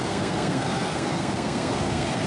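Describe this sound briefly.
A muddy river in full flood, its fast brown water churning through standing waves with a steady rushing noise.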